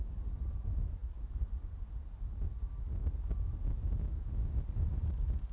Monarch's Way, Winterbourne, UK - 059 Too much wind, birds, creaking tree, distant construction
Salisbury, UK, 28 February 2017